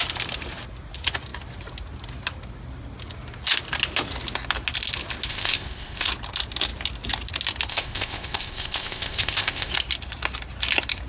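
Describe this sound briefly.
Packaging of a Pokémon card box being opened by hand: irregular crinkling, tearing and crackling of cardboard and plastic, in scattered clicks with a few short pauses.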